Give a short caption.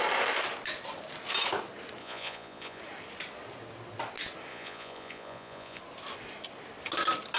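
Hand tools working at the copper winding inside a refrigerator compressor's steel stator: side cutters and a screwdriver scraping and snipping at the wire and its binding cords.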